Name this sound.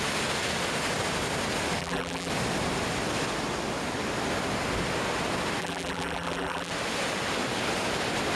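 sea waves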